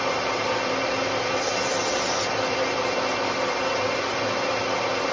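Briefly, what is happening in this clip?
Metal lathe running steadily while turning a large electric motor's copper commutator true.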